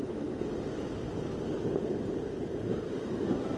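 Sea surf washing over rocks, with steady wind noise on the microphone.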